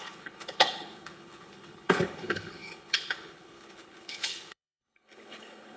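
Clicks and light knocks from a ceramic essential-oil diffuser being handled on a stone counter, its cover fitted back onto the base. The sound drops out briefly about five seconds in, and a faint steady hum follows.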